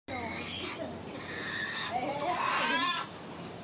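Black-headed caique giving two harsh, loud screeches, then a wavering, warbling call. The sound starts after a brief dropout at the very start.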